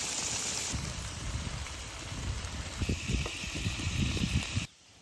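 A steady sizzling hiss from a pan of eggplant and scrambled-egg stir-fry. About one and a half seconds in, irregular low knocks and rumbles join it, and it all cuts off abruptly about four and a half seconds in.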